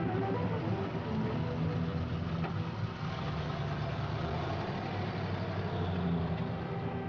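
Car engine running steadily, a low even rumble.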